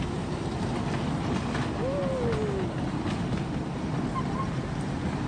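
Miniature park train rolling along its track, heard from the rear car: a loud, steady rumble with light clatter from the wheels and cars. A brief falling tone sounds about two seconds in.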